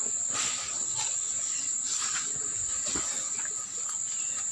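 Steady high-pitched insect drone, with a few soft scuffs now and then.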